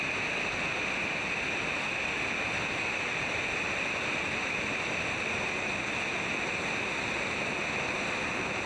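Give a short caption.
Mountain waterfall pouring over rock into a pool: a loud, steady rush of falling water.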